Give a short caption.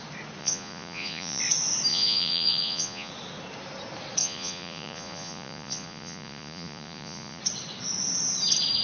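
Birds chirping in a looped birdsong track: sharp high chirps and a short rapid trill.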